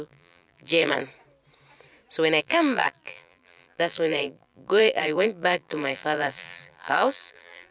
Old Independence Stadium, Lusaka, Zambia - Tasila Phiri dancing around the world...
... Tasila continues with her story...
26 November 2012